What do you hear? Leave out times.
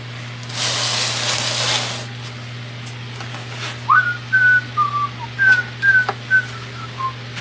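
A person whistling a short tune of about nine brief notes, several sliding down in pitch, over a steady low hum. Two short rustling hisses come before it.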